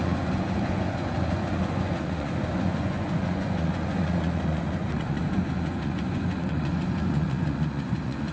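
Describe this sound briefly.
Kubota DC-105X rice combine harvester running steadily as it cuts standing rice, its diesel engine under working load giving a loud, even, low hum.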